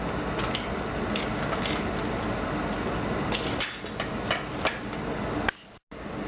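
Hand-cranked rotary cheese grater grating hard Parmesan-Romano cheese, a steady rasping with regular clicks as the crank turns, stopping about three and a half seconds in. A few light clicks follow.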